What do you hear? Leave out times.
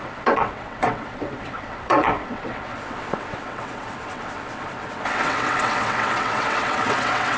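A wooden spoon stirring in a stainless-steel stock pot, knocking against the pot a few times.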